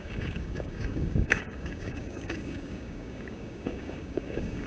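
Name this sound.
footsteps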